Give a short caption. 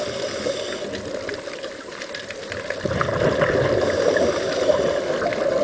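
Scuba diver breathing underwater through a regulator.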